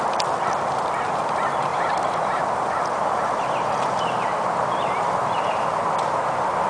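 A horse's hoofbeats on a dirt arena, faint and fading as the horse moves away, with short bird calls over a steady background hiss.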